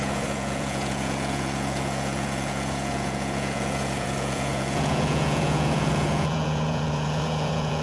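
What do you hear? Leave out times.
The engine of a Berti E-Trail remote-controlled tracked flail mulcher running steadily at a constant pitch while mowing.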